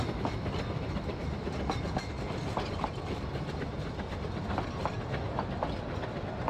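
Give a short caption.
A 2 ft narrow-gauge Ffestiniog Railway train's carriages clatter over the rail joints as they pass and run off into the distance, the noise fading away.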